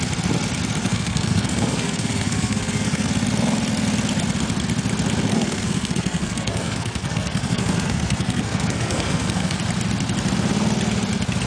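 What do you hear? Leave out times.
ATV engines running at a steady idle close by, with no hard revving.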